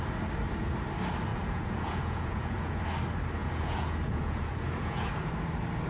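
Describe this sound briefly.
Steady engine drone and tyre noise inside a moving car's cabin.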